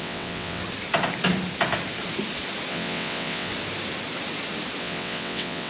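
Steady background hiss with a few short crackling clicks between a half and one and a half seconds in, from the boiled crawfish boil food being handled on the table.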